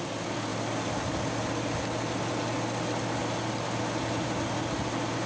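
Chevrolet Silverado Classic pickup engine idling with the air conditioning running, heard close at the serpentine belt drive and A/C compressor: a steady rushing noise with a low hum that comes in at the start and holds.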